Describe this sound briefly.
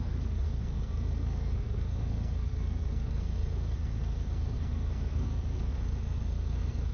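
Cessna 152's four-cylinder Lycoming engine and propeller running steadily at low taxi power, heard inside the cabin.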